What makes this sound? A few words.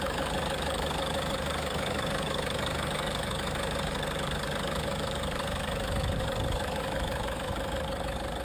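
van engine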